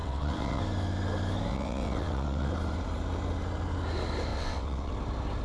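Triumph Tiger 900 GT Pro's three-cylinder engine running at low speed on loose gravel. Its pitch rises and falls as the throttle is opened and eased about half a second in, then it settles into a steady lower note.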